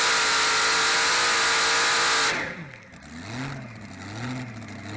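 A pulling machine's open-piped engine, with zoomie exhaust and an injector hat, runs flat out at high, steady revs. About two and a half seconds in the throttle is shut: the revs fall away quickly and the engine settles into a lumpy idle that rises and falls in pitch about once a second.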